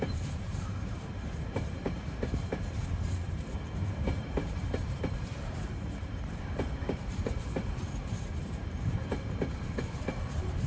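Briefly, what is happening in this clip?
TasRail container freight train's wagons rolling past: a steady heavy rumble with frequent wheel clicks.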